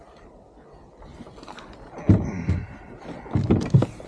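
Dull thumps and knocks of fishing gear being handled against a plastic kayak, in two short clusters about two seconds and about four seconds in.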